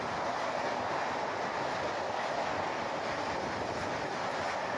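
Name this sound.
train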